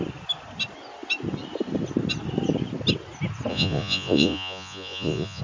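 Birds giving short, high calls, about ten single notes spread unevenly over several seconds, over a low background rumble.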